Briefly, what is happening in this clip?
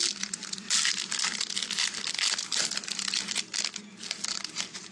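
Foil wrapper of a Panini Certified hockey card pack crinkling and tearing as it is opened by hand.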